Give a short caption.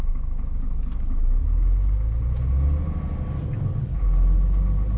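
Scania S500's V8 diesel heard from inside the cab as the truck pulls away, its note rising with the revs and falling back at each gear change, several times over.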